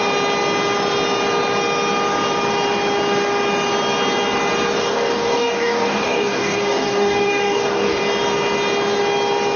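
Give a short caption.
Adult-diaper converting machine running at production speed: a loud, steady mechanical rushing of rollers and cutters with several steady whines layered over it.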